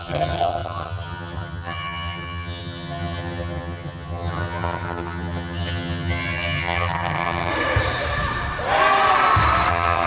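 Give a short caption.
Basketball game sounds on a hardwood court.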